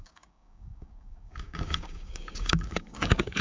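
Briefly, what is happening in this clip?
Gear being handled in the back of a minivan: rustling, scraping and clattering, with sharp clicks and knocks.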